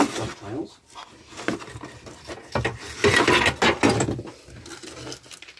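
Old paper cards and small objects being handled and shuffled: crinkling and rustling with scattered knocks, busiest and loudest about three to four seconds in.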